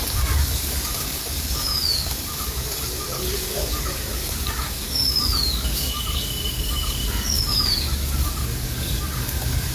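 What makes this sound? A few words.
bird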